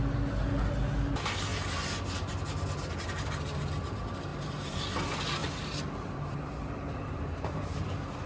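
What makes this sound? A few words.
scraping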